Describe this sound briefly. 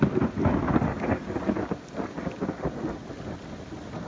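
A thunderclap.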